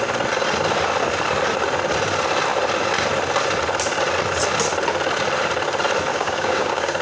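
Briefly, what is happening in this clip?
Two Beyblade Burst spinning tops whirring against each other on a clear plastic stadium floor, a steady rattling whir with a few sharp clacks as they hit.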